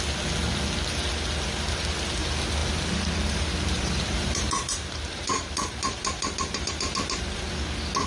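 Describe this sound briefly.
Shrimp paste, tomato and onion frying in a nonstick wok with a steady sizzle.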